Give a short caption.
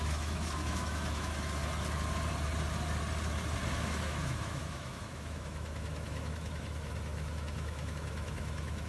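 Guru Nanak 985 combine harvester's diesel engine and threshing machinery running steadily while cutting paddy, a deep continuous hum.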